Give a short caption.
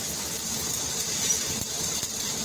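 Stick (shielded metal arc) welding arc crackling and hissing steadily during an overhead weld, over a steady low hum.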